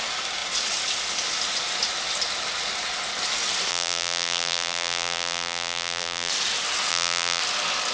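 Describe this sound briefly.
Batter-coated cauliflower florets deep-frying in hot oil in a kadhai: a steady sizzle that swells louder several times.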